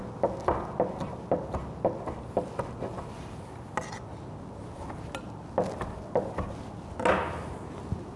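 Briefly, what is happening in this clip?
Knife chopping smoked chicken on a wooden cutting board.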